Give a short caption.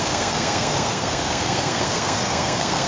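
Kravica Waterfall's cascades: a steady, unbroken rush of falling water.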